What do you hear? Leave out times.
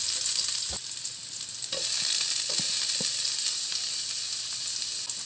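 Garlic, onions and ginger sizzling in hot oil in a stainless steel wok, a steady hiss with scattered crackling pops.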